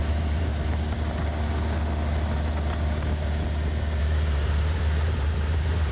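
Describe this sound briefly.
Cessna 172's piston engine and propeller running steadily in flight, heard loud from inside the cabin as a deep, even drone.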